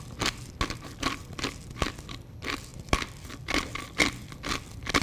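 Hand-twisted pepper mill grinding peppercorns onto a steak: a steady run of short gritty crunches, about three a second, one with each twist of the mill.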